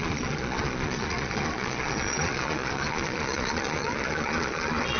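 An engine running steadily close by, over the general noise of a busy street market.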